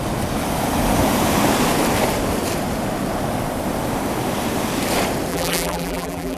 Gravação das ondas da praia da Lagoinha em Ubatuba, São Paulo. Dia nublado com maré alta.
Record the waves of Lagoinha beach in Ubatuba, São Paulo. Cloudy with high tide.
Ubatuba - SP, Brazil, August 2018